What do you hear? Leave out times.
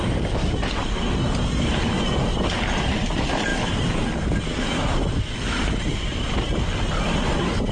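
Cannondale Scalpel full-suspension mountain bike riding down a dirt trail: steady wind on the microphone and tyre noise, with scattered knocks and rattles as the bike goes over bumps.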